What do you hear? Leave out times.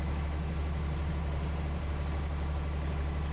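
Universal U445 DT 4x4 tractor's four-cylinder diesel engine running steadily, heard from inside the cab while it pulls a rotary tiller.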